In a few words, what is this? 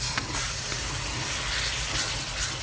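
frying food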